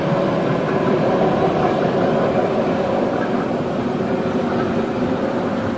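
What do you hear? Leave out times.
Distant electric passenger train of double-deck coaches with an ÖBB class 1144 locomotive running past.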